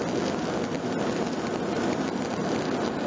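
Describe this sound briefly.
Airbus A319 airliner's jet engines and rolling noise heard from inside the cabin.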